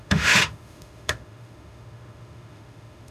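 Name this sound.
trowel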